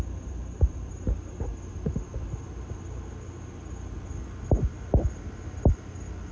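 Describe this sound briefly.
Irregular low thumps on the microphone, bunched in three clusters, over a steady high insect trill such as crickets.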